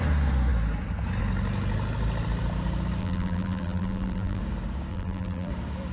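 A chopped, shortened Volkswagen Kombi bus driving past and away, its engine running with a low drone, loudest in the first second and then steady.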